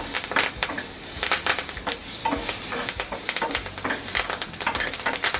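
Fresh curry leaves sizzling and crackling in hot ghee with cumin and crushed black pepper, with many sharp, irregular pops, while a steel spoon stirs them round a small pan.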